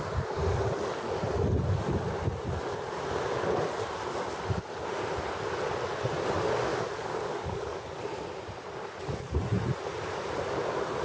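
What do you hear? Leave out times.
Surf washing onto a beach, heard as a steady rush, with wind buffeting the microphone in irregular gusts.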